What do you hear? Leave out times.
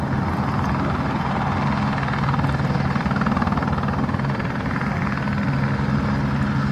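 Royal Australian Navy Squirrel (Eurocopter AS350) helicopter running: a steady, loud drone of its single turbine and rotor, holding level with a few low tones.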